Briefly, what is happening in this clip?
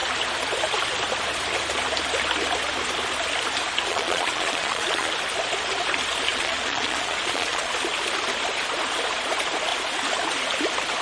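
Steady rushing noise like flowing water.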